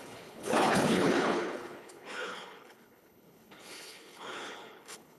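A glass-paned front door is opened and shut hard. A loud slam comes about half a second in and rings on briefly, followed by a few softer thuds.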